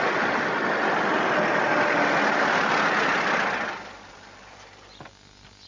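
Moskvich-2140 car driving on a wet road, its engine running under the hiss of the tyres through water. The sound cuts off sharply about four seconds in, leaving only a low background hum.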